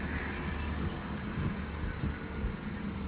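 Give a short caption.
Train sounds beside a railway line.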